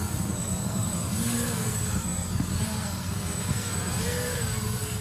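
Small RC aerobatic plane's motor and propeller whining as it hangs nose-up in a hover. The pitch rises and falls several times as the throttle is worked, over a steady low rumble.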